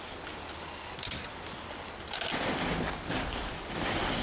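A single-lens reflex camera shutter clicks in a quick double about a second in, and again about two seconds in, over faint outdoor background. After the second shutter a soft hiss with a low rumble rises.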